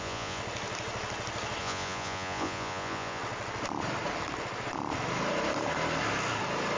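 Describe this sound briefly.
Street traffic.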